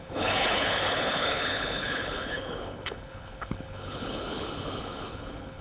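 A person breathing slowly and deeply close to a microphone: a long breath, a quieter pause with two faint clicks, then another breath starting near the end.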